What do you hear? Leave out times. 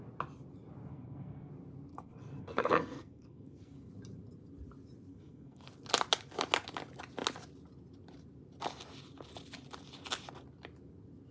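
Kitchen food-prep handling sounds.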